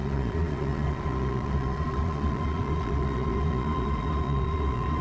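Steady machinery drone: a continuous low rumble with a few constant hum tones on top, unchanging throughout.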